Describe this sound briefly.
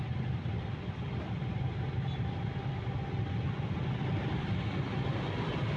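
Railway level-crossing warning signal sounding one steady high tone over the low rumble of idling motorcycle and car engines.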